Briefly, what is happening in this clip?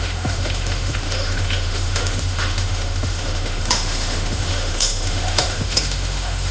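Chopped onions sizzling in hot oil in a steel kadhai, over a steady low hum. A steel ladle stirs them, scraping and clinking against the pan.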